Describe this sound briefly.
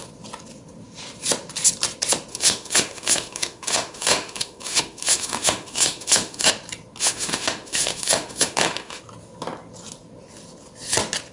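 A tarot deck being shuffled by hand.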